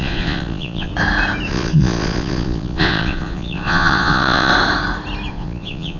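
An elderly woman breathing out in audible sighs, with a short falling groan about two seconds in.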